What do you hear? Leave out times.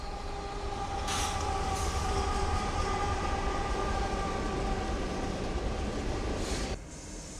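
Freight train with diesel locomotives passing close at speed.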